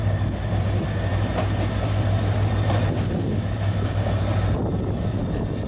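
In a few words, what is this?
freight train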